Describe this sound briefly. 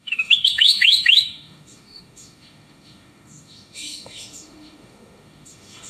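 Ruby-throated bulbul (kutilang emas) singing in bursts.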